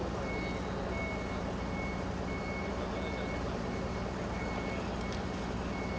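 Heavy-equipment warning beeper sounding a steady series of short, high, even beeps, a little under two a second, with a brief pause midway. Under it is the steady drone of a heavy diesel engine running, from the crane or truck handling the suspended railcar.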